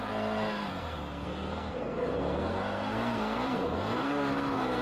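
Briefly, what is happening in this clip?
Triumph Tiger 900 Rally Pro's three-cylinder engine revving up and down several times as the bike pivots in a full circle on loose gravel, the rear tyre spinning and spraying stones.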